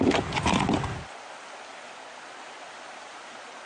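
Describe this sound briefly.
Camping gear being picked up and handled on grass.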